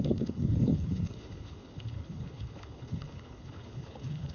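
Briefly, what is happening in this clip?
Wind buffeting the microphone in uneven low gusts while riding a bicycle.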